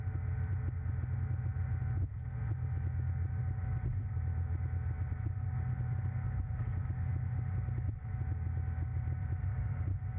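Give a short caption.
Cabin cruiser's engine running steadily under way.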